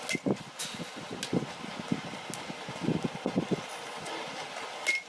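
A few sharp knocks over an uneven low rumble, the loudest about four and a half seconds in with a short metallic ring.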